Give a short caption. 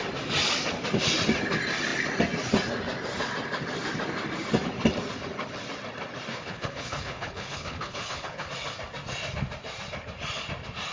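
Steam locomotive passing close by under power: its exhaust chuffs in a rapid, even beat over a heavy hiss of steam.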